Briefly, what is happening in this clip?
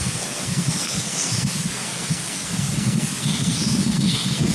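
Forest ambience: scattered short bird chirps over a steady high insect hiss.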